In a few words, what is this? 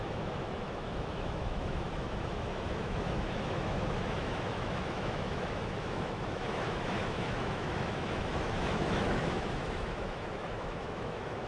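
ocean waves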